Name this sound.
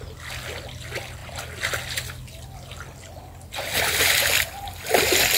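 water waves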